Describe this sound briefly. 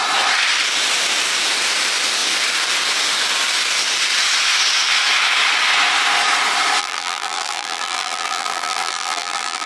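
GWR 2-6-0 Mogul steam locomotive No. 9351 hissing steam loudly while standing ready to depart.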